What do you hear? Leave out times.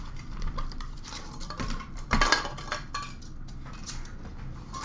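Hands opening a hockey-card box and handling its cardboard packaging and plastic-cased cards on a glass counter: scattered sharp clicks, taps and short rustles, with a faint steady hum underneath.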